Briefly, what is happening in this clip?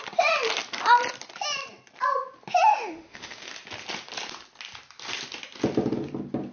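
A young child's high voice chattering.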